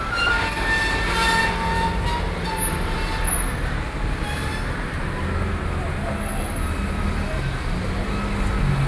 Yonghe District, New Taipei City - Follow the footsteps
Follow the footsteps, Sony PCM D50 + Soundman OKM II